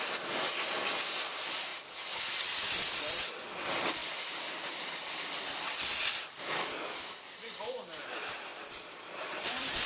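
Oxy-acetylene cutting torch hissing steadily as its flame melts through a hard drive's metal casing, throwing sparks. The hiss drops away briefly twice, about three and a half and six and a half seconds in.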